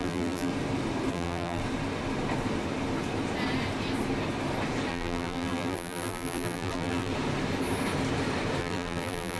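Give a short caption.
Electric tram running along the track, heard from inside the driver's cab: a steady drone from the running gear, with wheels clicking over the rails.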